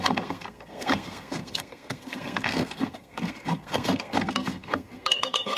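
Hard plastic caravan jack pad being pushed, wiggled and knocked against the steel foot of a corner steady and shuffled on gravel: a run of irregular clicks, knocks and scrapes.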